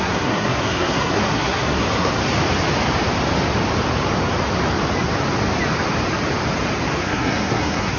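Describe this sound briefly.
Ocean surf washing steadily onto a sandy beach, a continuous even wash of breaking waves.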